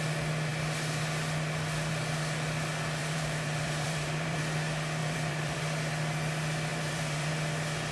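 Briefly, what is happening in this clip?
Steady machine hum of the hydraulic loading system running a fatigue test on a CFRP-repaired prestressed concrete girder: one strong low drone over an even hiss.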